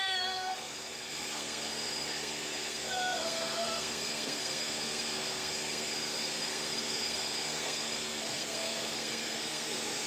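Countertop blender motor running steadily as it purées a sauce.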